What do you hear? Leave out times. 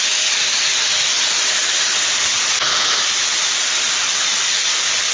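Angle grinder working a steel leaf spring clamped in a vise, cleaning it to bare metal, a steady even hiss.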